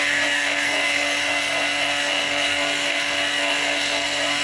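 Vacuum pump of an OCA laminating machine running with a steady, even drone and hum while the machine holds its press plate down in the lamination stage.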